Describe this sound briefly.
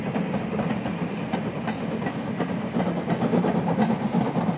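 Steam-hauled train running on the track, a steady noise with many small clicks from the wheels and rail joints.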